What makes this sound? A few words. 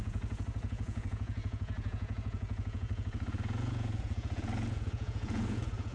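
ATV engine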